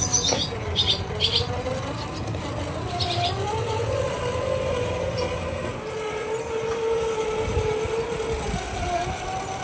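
Electric motor and gear whine of a Redcat Gen 9 RC crawler fitted with a Hobbywing Fusion Pro motor, rising and falling in pitch as the throttle changes while it crawls over blocks and gravel. A few short high clicks sound near the start.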